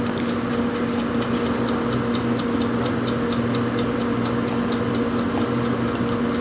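Steady fast ticking, about five sharp ticks a second, over a low, even hum.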